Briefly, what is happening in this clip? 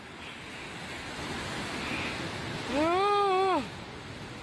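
A man's excited voice over steady wind and surf noise: a quick run of five short cries that fade one after another.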